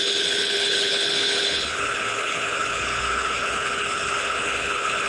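Small electric suction fan of a scale-model RC suction excavator attachment running with a steady whine and hiss, its tone shifting about one and a half seconds in.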